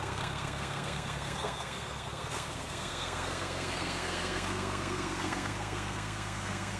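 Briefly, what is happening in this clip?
Toyota Land Cruiser HDJ80's 4.2-litre straight-six turbo-diesel running hard close by, a steady low drone.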